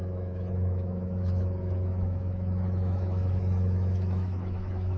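Outboard motor of a MacGregor 26X sailboat running steadily under way, a constant low drone.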